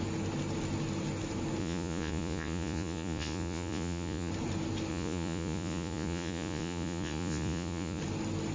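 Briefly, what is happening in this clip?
Eggs frying in hot oil in a nonstick pan: a steady sizzle with scattered sharp pops of spattering oil.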